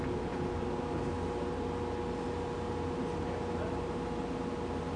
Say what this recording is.
Soundscapes > Urban
Public address system announcing arrival to Periférico Norte train station in Guadalajara, México.
soundscape, train, urban, Guadalajara, Announcement, field-recording